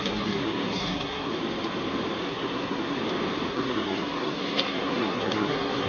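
Steady road and engine noise inside a moving car's cabin, picked up by a dashcam's built-in microphone, with a faint click about four and a half seconds in.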